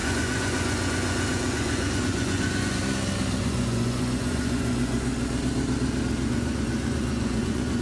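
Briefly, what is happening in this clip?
Honda CBR600F (PC35) inline-four through an Akrapovic aftermarket exhaust, idling steadily and evenly, a sign of a healthy idle. It is blipped with short throttle revs.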